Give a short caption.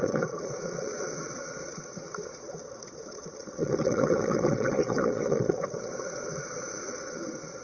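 Scuba diver's exhaled bubbles rumbling out of the regulator, recorded underwater.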